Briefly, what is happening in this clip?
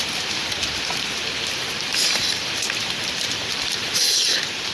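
Steady rain falling, with scattered sharp drop ticks.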